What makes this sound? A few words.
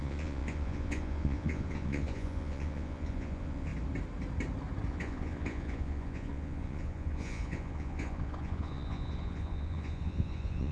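train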